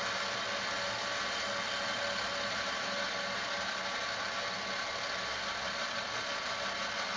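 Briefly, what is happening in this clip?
Metal lathe running as it turns a brass rod.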